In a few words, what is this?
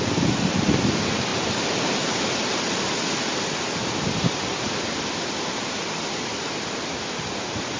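wildfire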